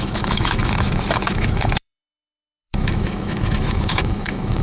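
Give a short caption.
Aluminium foil crinkling and a hand tool scraping and clicking on it as the foil is pressed into shape over a model airplane's fuselage.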